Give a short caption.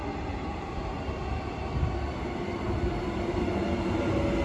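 Transperth B-series electric multiple unit pulling into a station platform, growing steadily louder as it comes close. Its electric traction motors whine in tones that fall as it slows.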